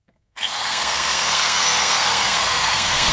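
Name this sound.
electric drill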